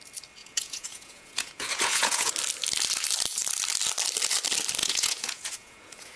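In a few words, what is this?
card pack wrapper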